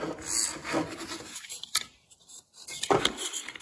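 Fingers rubbing and tapping on a small plastic RC boat hull and its rudder linkage: faint handling noise with a few light clicks, going quiet for about a second in the middle.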